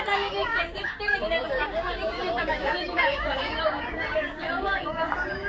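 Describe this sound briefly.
Players' voices on a ball field: several people chattering and calling out at once.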